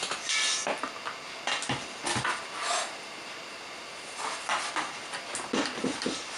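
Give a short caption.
Scattered light clicks, knocks and rustles of handling an ash vacuum cleaner and its corrugated hose, with the motor off.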